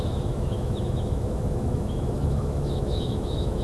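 Steady low outdoor rumble on the nest-cam microphone, with faint short high chirps of small birds scattered through it, a quick run of them about three seconds in.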